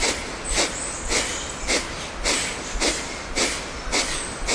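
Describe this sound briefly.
Kapalabhati breathing.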